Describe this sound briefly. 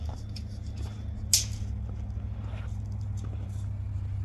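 A vehicle engine idling with a steady low hum, with a few sharp clicks and knocks over it.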